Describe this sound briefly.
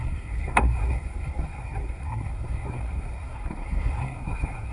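Wind buffeting the microphone and water rushing along the hull of a Melges 24 sailboat under way, a steady low rumble broken by a few sharp knocks.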